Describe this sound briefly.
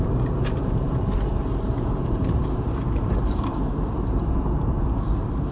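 Steady road and engine noise heard inside a moving car's cabin, with occasional light rattles and clicks.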